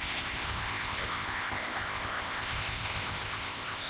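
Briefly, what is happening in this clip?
Steady rain falling on grass and leaves, an even hiss, with patches of low rumble underneath.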